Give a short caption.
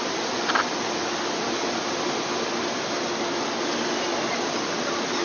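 Steady hum and whir of an Amtrak Pacific Surfliner bi-level train car's onboard equipment running as the train stands at the platform. A few low, even tones sit over a wash of noise.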